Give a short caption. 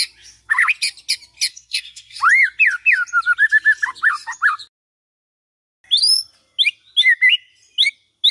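White-rumped shama singing in loud phrases of fast repeated notes, mostly falling in pitch and mixed with sharp clicks, with three short pauses.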